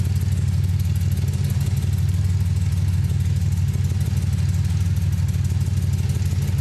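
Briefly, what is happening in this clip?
BMW E46 330Ci's M54 3.0-litre straight-six running very loud and steady through bare headers with no mid pipes, just after its first start.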